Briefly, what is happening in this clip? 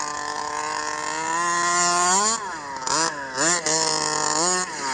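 Small two-stroke petrol engine of a 1/5-scale King Motor T1000 RC truck, revving up and falling back over and over as the throttle is worked, with short drops toward idle between bursts.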